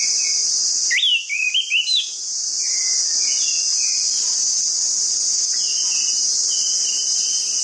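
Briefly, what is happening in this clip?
Orange-headed thrush singing: clusters of quick, rising and falling whistled notes in bursts with pauses between, over a steady high-pitched insect-like hiss.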